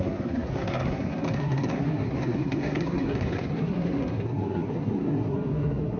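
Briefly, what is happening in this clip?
Peterson 4710B horizontal grinder running under load as its infeed chain carries brush, logs and stumps into the mill. The big diesel engine drones steadily, its pitch shifting as material feeds in, with a few sharp cracks of wood being broken.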